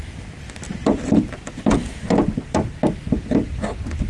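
Car hood being unlatched and raised: a series of sharp knocks and clicks, roughly two a second.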